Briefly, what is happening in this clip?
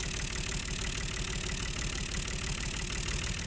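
Tractor engine running steadily.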